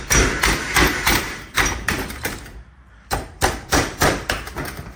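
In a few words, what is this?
hammering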